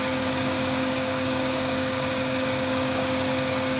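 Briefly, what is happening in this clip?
Chinese mini lathe running steadily while its tool takes a cut along a long taper on a steel workpiece, the compound slide fed by a small geared DC motor. A steady hum with a constant high whine.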